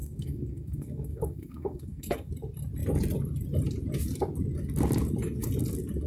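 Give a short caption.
Low, steady rumble of a vehicle crawling slowly down a rough dirt trail, heard from inside the cab, with frequent sharp clicks, knocks and rattles as the body and loose items jolt over bumps.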